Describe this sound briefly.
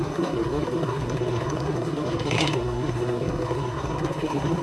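Drill press running, a 4.2 mm tap drill boring holes in an aluminium block, with a steady motor hum and a couple of short clicks.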